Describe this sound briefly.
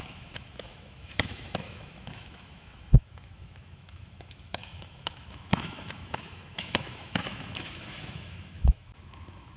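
Footfalls and scattered sharp knocks on a hardwood gymnasium floor during javelin run-ups and throws.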